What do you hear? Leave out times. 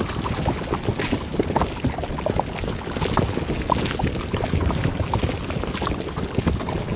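Steady bubbling, gurgling liquid with many small irregular pops.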